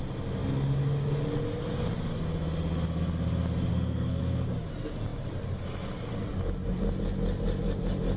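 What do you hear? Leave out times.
Coach engine heard from inside the passenger cabin, rising in pitch several times as the bus accelerates.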